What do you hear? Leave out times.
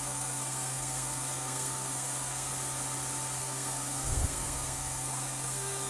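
CNC mill spindle turning a half-inch end mill at 8000 RPM through a light finishing pass in metal, with flood coolant spraying: a steady machining hum and whine over coolant hiss, which the machinist says sounds perfect, the sign of a light chip load.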